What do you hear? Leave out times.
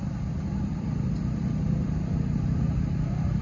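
Steady diesel engine drone of concrete pumping machinery pushing concrete through the pipeline to the distributor.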